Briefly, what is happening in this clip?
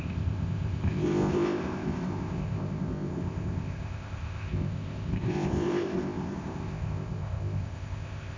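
Audi RSQ8's twin-turbo V8 exhaust with particulate-filter-deleted downpipes, idling and revved in six sharp blips, each climbing quickly and falling back to idle.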